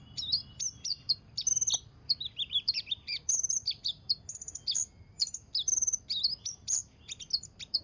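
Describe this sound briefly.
Combined bird-lure (suara pikat) recording of many small songbirds calling at once.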